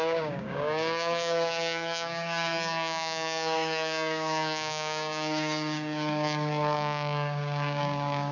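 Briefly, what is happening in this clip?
Modified Pitts Special aerobatic biplane's piston engine and propeller running at high power during aerobatics.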